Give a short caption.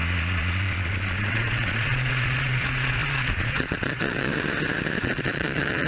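Superkart's two-stroke engine heard from on board at speed, its note rising and falling with the throttle and stepping through gear changes. A steady rush of wind runs over it. The engine is being run in.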